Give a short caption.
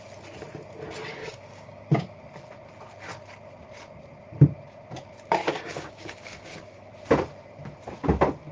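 Handling of a trading card box and a plastic card holder on a tabletop: a run of separate knocks and clicks, about eight spread through the stretch, as the box lid is lifted and the encased card is set down.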